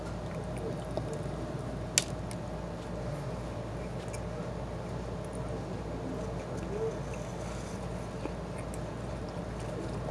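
A man quietly chewing a bite of donut, over a steady low room hum, with one sharp click about one and a half seconds in.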